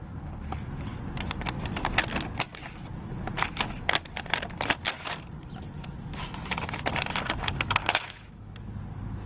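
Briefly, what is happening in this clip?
Puffy stickers being peeled off their plastic-backed sheet and pressed onto paper: the sheet and paper crackle, click and crinkle under the fingers in bursts, with a few short pauses.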